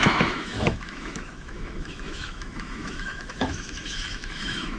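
Light knocks of fishing tackle and kayak handling, a few in the first second and one more about three and a half seconds in, over a faint steady hiss while a lure is retrieved.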